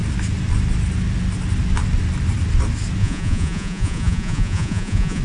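Pen writing on paper: faint, irregular scratching strokes.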